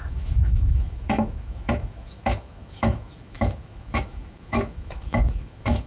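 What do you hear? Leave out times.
Small hatchet chopping at the wood of an upright pole, trimming it.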